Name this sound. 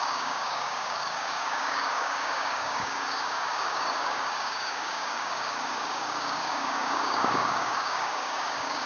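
cricket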